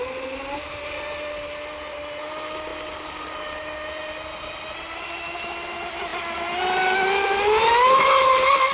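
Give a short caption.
Radio-controlled model racing boat's motor running at speed, its pitch climbing and dropping again and again as the boat accelerates down the straights and slows into turns.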